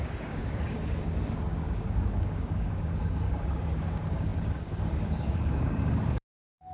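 City street traffic: cars and a bus driving past, a steady low rumble with wind buffeting the phone's microphone. The sound cuts out for a moment near the end and comes back quieter.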